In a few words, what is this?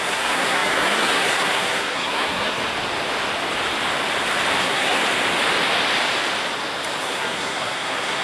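waves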